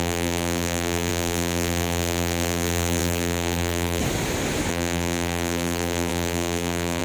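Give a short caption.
Water rushing steadily through a river weir, a constant even noise with no breaks.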